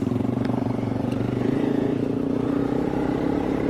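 Motorcycle engine idling steadily, with an even pulsing beat and a couple of faint clicks.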